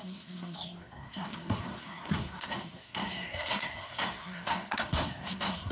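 Sharp metal clicks and knocks from hand work on a scooter's rear brake caliper, with a short wavering, cat-like animal call about three and a half seconds in.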